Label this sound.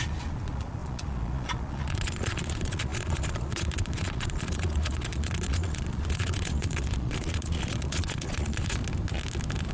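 wind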